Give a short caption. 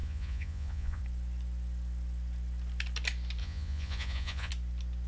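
Computer keyboard keys tapped: a few scattered clicks.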